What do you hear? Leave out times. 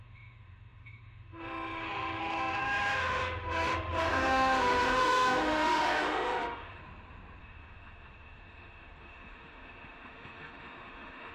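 CSX freight locomotive's air horn sounding the grade-crossing signal: long, long, short, long. The last long blast is by far the loudest, coming as the locomotive draws level, over a deepening diesel rumble. After the horn cuts off, a steady rumble and wheel clatter of ethanol tank cars rolling past.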